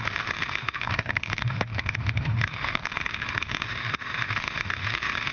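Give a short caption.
Steady wind rushing over a GoPro camera's microphone during a descent under an open parachute canopy, with a low buffeting rumble that swells and fades.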